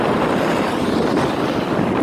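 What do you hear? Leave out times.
Wind rushing over the microphone of a camera riding on a moving bicycle.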